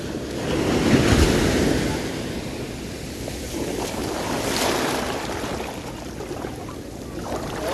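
Ocean surf washing up the beach, swelling about one and a half seconds in and again around four and a half seconds in, with wind on the microphone.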